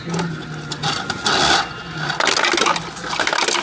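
Ice from a refrigerator door dispenser dropping and clattering into a plastic glass, in two bursts of rapid rattling in the second half.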